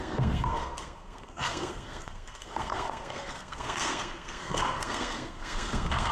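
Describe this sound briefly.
Footsteps and handling noise in a small, bare room: irregular scuffs, squeaks and knocks as a player moves through a derelict building.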